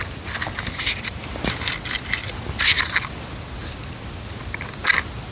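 Dry grass and twigs rustling and crackling in short irregular bursts over the first three seconds, then one sharp snap about five seconds in.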